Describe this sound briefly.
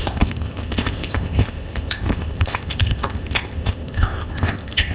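Close-up eating sounds: a small wooden spoon scraping and clicking in a glass of soft avocado ice cream, with mouth sounds of eating. Many short, irregular clicks.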